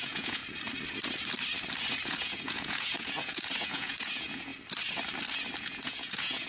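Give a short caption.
Motorized toy trains clicking and rattling along their track in a fast, irregular clatter.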